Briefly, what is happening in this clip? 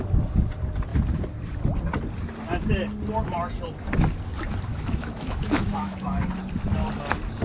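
Wind buffeting the microphone on an open boat at sea, over a low steady hum from the idling boat.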